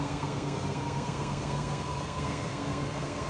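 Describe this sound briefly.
Shinkansen traction motors whining steadily higher in pitch as a train accelerates away on a neighbouring track, over a steady low hum in an underground station.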